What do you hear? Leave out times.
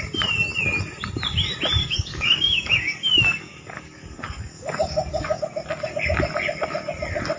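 Birds calling.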